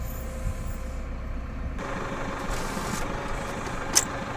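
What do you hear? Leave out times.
Tractor engine running.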